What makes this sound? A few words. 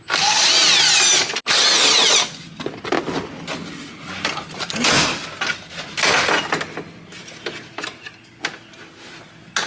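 impact driver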